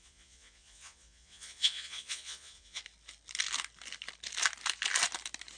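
Foil wrapper of a trading-card pack being torn open and crinkled by hand: faint ticks at first, then crackling rips and crinkles from about one and a half seconds in, in several spurts, stopping shortly before the end.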